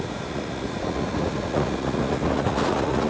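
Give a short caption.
Motorcycle riding steadily at road speed, heard from the rider's position: a dense rush of wind and road noise with the drone of a 2015 Yamaha YZF-R1's inline-four engine underneath.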